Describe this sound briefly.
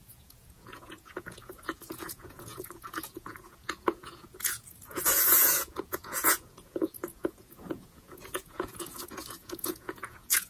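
Close-miked chewing of braised pork belly and rice, with many small wet mouth clicks.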